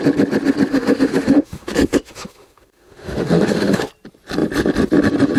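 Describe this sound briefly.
Japanese pull saw cutting across the grain of a spruce board by hand for finger joints: fast rasping saw strokes in several runs, broken by short pauses where the saw is lifted and set again.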